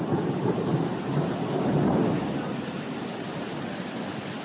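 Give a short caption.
Hail and heavy rain pelting the street and roofs, a steady hiss dotted with many sharp ticks of hailstones striking hard surfaces.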